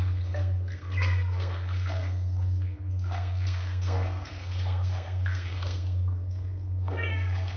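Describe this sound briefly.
Water splashing and sloshing in a plastic basin as a kitten is bathed and hands scoop water over it.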